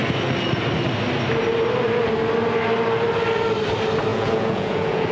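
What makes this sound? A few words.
race car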